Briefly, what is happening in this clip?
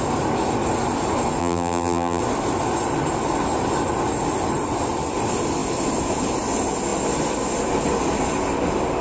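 Ex-Tokyu 8500 series electric train starting off.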